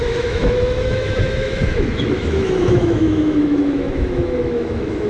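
Electric go-kart motors whining as the karts race, heard from the driver's seat over a low rumble. One high whine holds fairly steady, while a second one slides down in pitch around the middle as a kart slows into the corner.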